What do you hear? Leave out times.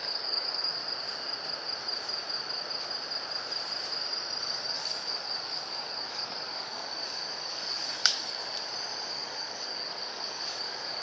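Rainforest insect chorus.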